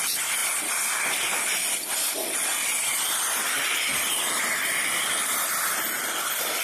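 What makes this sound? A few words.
hiss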